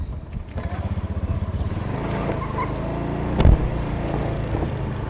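A motor scooter's small engine running steadily at low revs, with one loud sharp thump about three and a half seconds in.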